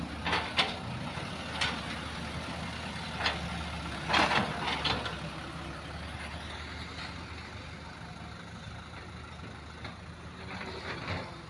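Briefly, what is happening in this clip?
Diesel engines of a Hitachi excavator and dump trucks running steadily, with repeated short crunching bursts as bucketloads of soil and rock drop into a dump truck's bed.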